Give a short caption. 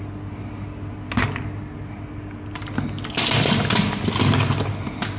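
Hands handling plastic candy containers and wrapped sweets.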